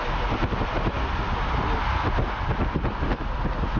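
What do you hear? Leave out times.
Steady road noise and wind rushing past a car travelling at road speed, with wind buffeting the microphone and traffic noise from the lanes alongside.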